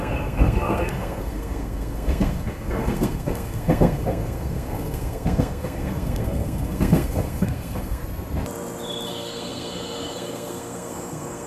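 Running noise inside a moving KuHa 455 express-type electric railcar: a loud low rumble of wheels on rail with a knock every second or two. About eight seconds in it cuts to a much quieter steady hum with a faint high whine.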